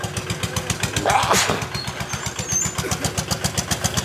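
A small engine running with a rapid, steady beat, with a brief louder sound about one and a half seconds in.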